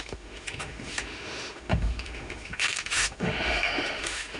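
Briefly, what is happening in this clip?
Bananas being peeled and eaten in a hurry: peel tearing, chewing and mouth sounds, and peels dropped and handled on a table, as a string of small clicks and rustles.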